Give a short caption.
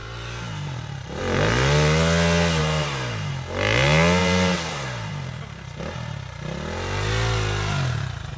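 Dirt bike engine revved in a string of short throttle blips.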